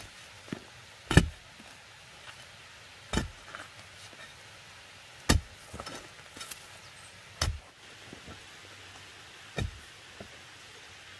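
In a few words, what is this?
hoe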